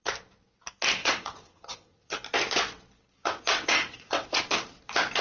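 A deck of cards being shuffled by hand to draw a card: quick, irregular papery slaps and riffles, with a brief pause about one and a half seconds in.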